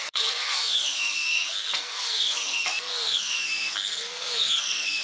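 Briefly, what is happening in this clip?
Angle grinder with an abrasive disc grinding the steel of a leaf-spring cleaver blade.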